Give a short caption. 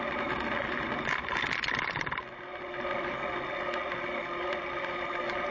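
Steady road and wind noise from riding, picked up by a bicycle-mounted camera.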